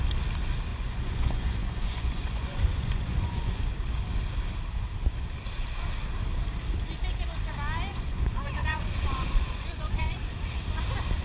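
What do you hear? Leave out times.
Steady wind rumbling on the microphone at the shoreline.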